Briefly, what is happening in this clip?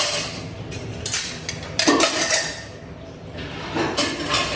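Stainless steel spoons, ladles and spatulas clattering against each other and their ceramic holders as the holders and cups are picked up and set down, in about six separate bursts of clinking.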